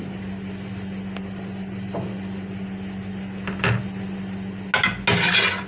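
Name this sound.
spoon and pot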